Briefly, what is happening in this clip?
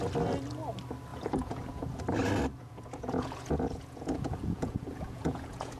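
Kayak paddle strokes: the blades dip and splash in the water at an uneven pace.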